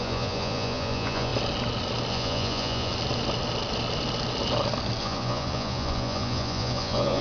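Small pulse motor and generator running steadily on a supercapacitor, with no battery connected: a faint, even hiss with a low hum underneath.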